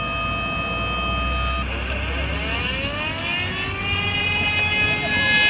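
A steady high whine stops about two seconds in, then a motor-driven fire siren winds up, its pitch rising over about three seconds and then holding steady.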